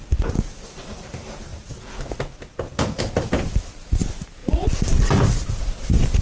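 Knocks and thuds on a door, in short clusters, the loudest a little after halfway.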